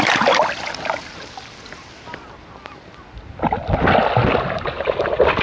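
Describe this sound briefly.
Water splashing and sloshing in several noisy bursts.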